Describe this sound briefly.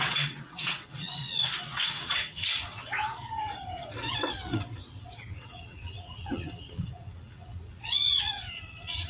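Very young kittens mewing in high, rising-and-falling cries. The cries come in clusters.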